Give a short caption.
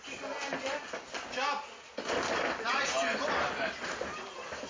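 Indistinct shouting from cornermen and spectators around an MMA cage.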